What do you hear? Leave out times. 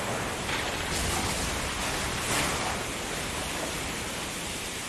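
Thunderstorm.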